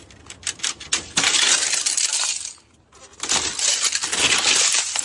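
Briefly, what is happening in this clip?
Thick ice glaze cracking and shattering off a van's door as it is forced open: a few sharp cracks.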